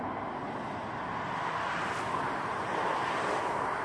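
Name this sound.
jet engine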